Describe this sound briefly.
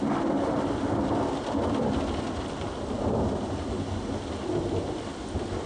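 Thunder over steady rain.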